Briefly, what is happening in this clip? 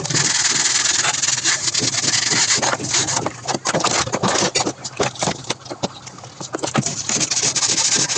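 Plastic scrub brush scrubbing a wet, soapy panel in quick, irregular strokes.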